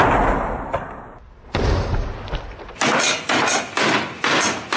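A series of loud impacts: two heavy bangs with long ringing tails, then about five quick hits about half a second apart, cutting off suddenly.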